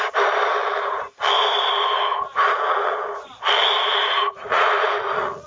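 Loud breathing amplified through a handheld megaphone: about six breaths in a steady rhythm, roughly one a second, each cut sharply by short gaps. The megaphone gives the breaths a narrow, tinny tone.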